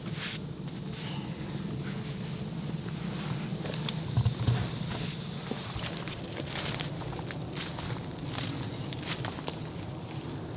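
Steady high-pitched insect chorus, with footsteps and rustling through undergrowth; a couple of low thumps about halfway through, and brushing and crackling that grows busier in the second half.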